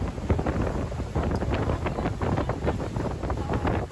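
Wind buffeting the microphone on a speedboat running at speed, over a low, steady rumble from the boat and the water beneath it.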